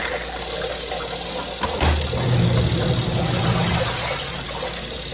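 Midea twin-tub washing machine running with a steady low hum; a sharp knock comes about one and a half seconds in, followed by a louder low rumble for about two seconds.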